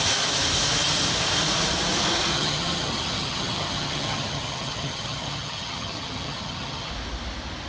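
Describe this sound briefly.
Boeing C-17A Globemaster III's four Pratt & Whitney F117 turbofans on landing approach, passing low overhead.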